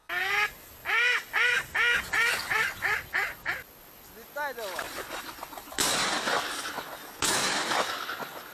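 Mallard quacking in a quick run of about ten calls, then a few softer calls, followed by two loud shotgun shots about a second and a half apart.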